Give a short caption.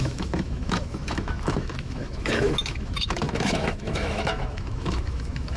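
Light clinking and rattling of rhinestone costume jewelry and stone pieces being picked up and handled, as a scatter of short clicks over a steady low rumble.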